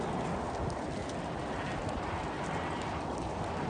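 A flock of Harri sheep milling and jostling, their hooves shuffling and clicking on sandy ground in a steady mass of movement.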